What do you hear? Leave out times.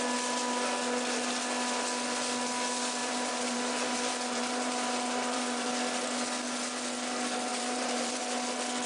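Flake ice machine running.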